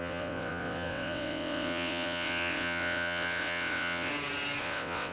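Snowmobile engine running at high, steady revs as the sled skims across open water. Its pitch climbs slightly about half a second in, holds for about four seconds, then drops away near the end.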